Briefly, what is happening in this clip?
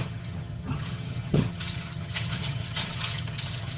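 Plastic bag of model-kit parts crinkling and rustling in a few short bursts.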